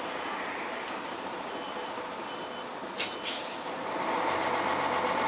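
Inside a moving IVECO 580 bus: diesel engine running with road noise. There are two short clicks a little over three seconds in, and the engine gets louder from about four seconds in.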